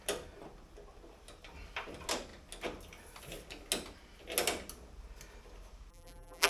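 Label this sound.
car door lock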